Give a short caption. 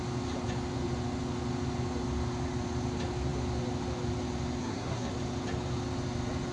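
Mobile crane's diesel engine running steadily as it holds a chiller unit on its boom: an even mechanical drone with two fixed hum tones and a few faint ticks.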